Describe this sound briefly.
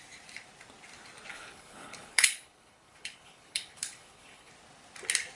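Small plastic clicks and scraping as the parts of a battery quartz clock movement are handled and fitted together by hand.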